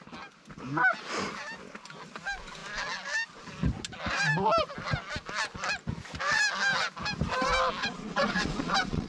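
Canada geese honking: many short, overlapping honks that grow busier from about three and a half seconds in as a flock comes in overhead.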